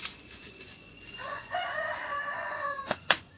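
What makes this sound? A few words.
rooster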